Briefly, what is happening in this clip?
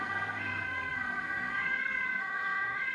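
Dutch ambulance two-tone siren sounding high-low over and over, with a steady high tone running underneath and traffic noise.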